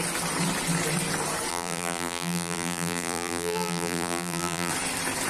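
Chicken curry simmering faintly in a metal kadai on a gas burner: a steady low bubbling hiss.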